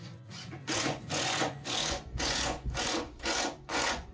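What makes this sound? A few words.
cordless drill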